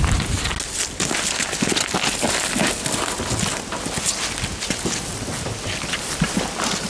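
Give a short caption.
Water with young fish tipped out of a plastic tub into a lake.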